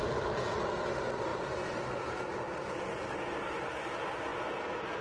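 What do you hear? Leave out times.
Lockheed Martin F-35B hovering, its F135 jet engine and lift fan running at high power.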